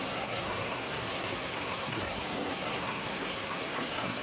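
Steady, soft outdoor hiss of riverbank ambience, with a few faint scattered ticks.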